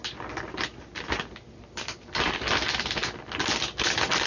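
Plastic pouch of shredded cheese crinkling and crackling as it is squeezed and shaken out: irregular crackles, sparser around the middle and busier in the second half.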